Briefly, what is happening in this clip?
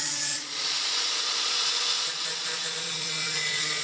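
Angle grinder with a cutting disc slicing through corrugated steel sheet: a loud grinding over the whine of the motor, easing off briefly a few times as the cut moves along.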